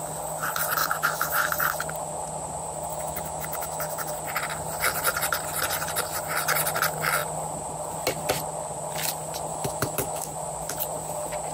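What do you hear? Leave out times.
A small plastic spatula scraping pressed eyeshadow powder out of the pans of a makeup palette: faint scratching in short runs of quick strokes, with a few light taps in between.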